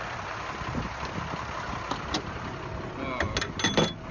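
Steady vehicle engine and road noise, with a few sharp clicks and knocks in the second half.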